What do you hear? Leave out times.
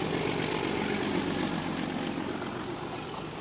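YDM4 metre-gauge diesel locomotive running as it approaches and passes close by.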